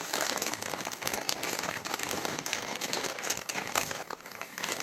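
Continuous crinkling and rustling of toy packaging being handled: a dense run of small crackles.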